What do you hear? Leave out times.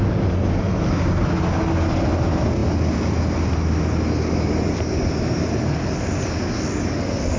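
Longboard wheels rolling fast on rough asphalt, a steady rumble mixed with wind buffeting the microphone.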